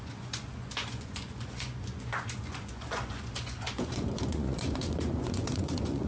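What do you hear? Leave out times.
Wood fire burning in clay tandoor ovens, crackling with many sharp pops.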